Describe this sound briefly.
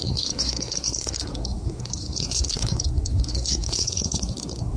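Hands rubbing through hair and over the scalp in a head massage: repeated rustling strokes.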